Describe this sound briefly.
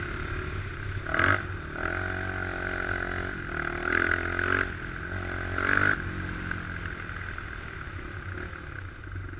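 Racing ATV engine at high revs, its pitch rising and falling as the rider gets on and off the throttle on the ice track.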